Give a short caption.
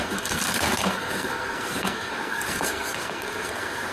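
Light clicks and knocks of an acrylic piece and a paper tissue being handled on the bed of a laser engraver.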